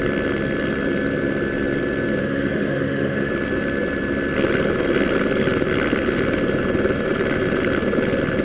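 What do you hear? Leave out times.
Steady engine drone under a constant high whine.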